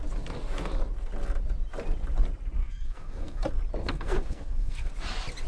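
Knocks and rattles from a netted lobster pot being handled and tipped on a small boat's deck, over a steady low rumble.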